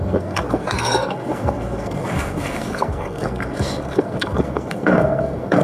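Close-up eating sounds of spicy rice noodles in oily broth: chewing and wet mouth noises, with irregular clicks of chopsticks and a metal spoon against a ceramic bowl.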